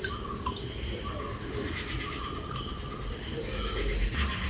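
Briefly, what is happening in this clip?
Insects calling in the surrounding greenery.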